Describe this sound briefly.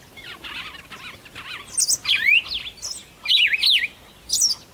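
Birds chirping.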